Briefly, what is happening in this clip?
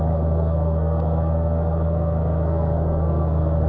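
Touring motorcycle cruising at a steady speed: a constant engine drone under wind and road noise.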